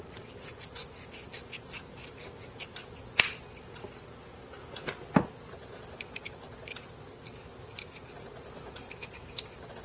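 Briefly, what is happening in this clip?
Small clicks and light scrapes of a screwdriver turning a grip screw and a grip panel being fitted on a small pistol's metal frame. About five sharper clicks stand out, spread through, over faint scattered ticking.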